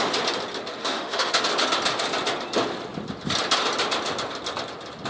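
Welded wire mesh of a cage rattling and clattering in quick, dense runs as a monkey climbs and swings across it, easing briefly partway through and fading near the end.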